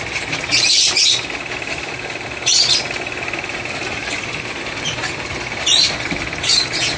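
Belgian Malinois puppies moving about in a wire cage with a plastic slatted floor: four short scratchy scrabbling noises, about a second in, near three seconds and twice near the end, over a faint steady high hum.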